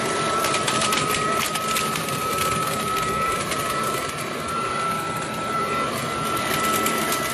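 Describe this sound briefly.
Parkside PLS 2600 B2 electric leaf blower-vacuum running steadily with a high fan whine.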